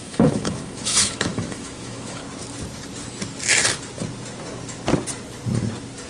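Light handling noises of a cardboard cereal box: a few scattered knocks and clicks with brief rustles, ending in a dull thump as the box is set down near the end, over a faint steady low hum.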